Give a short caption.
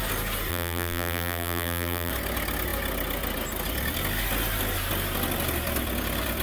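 Small old Furukawa crawler bulldozer's diesel engine running steadily under load as it pushes soil, the engine note shifting now and then.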